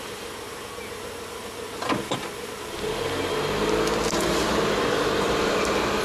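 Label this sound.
car engine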